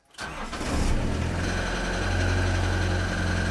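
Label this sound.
boat engine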